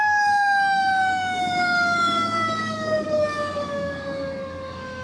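Emergency vehicle siren sounding one long, loud tone that slides slowly and steadily down in pitch, over a low steady rumble of engines.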